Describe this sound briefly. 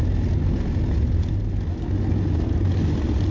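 Jet airliner's engines and airflow heard from inside the cabin during takeoff and initial climb: a loud, steady low rumble with a faint steady high whine.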